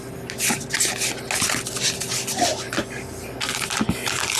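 Trading cards being shuffled and slid against each other with soft, scattered clicks. Then a foil baseball-card pack wrapper crinkles, growing louder and denser over the last two seconds.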